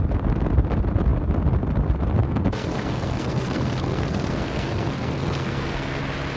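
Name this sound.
motorcycle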